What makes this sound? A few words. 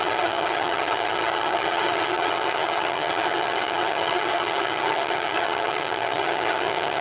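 metal lathe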